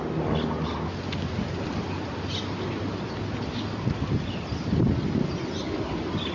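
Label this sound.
birds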